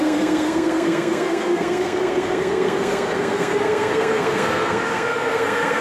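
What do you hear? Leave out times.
Ezh3/Em-508T metro train pulling out and accelerating. Its traction drive whines in a stack of tones that rises steadily in pitch, over the rumble of the moving cars.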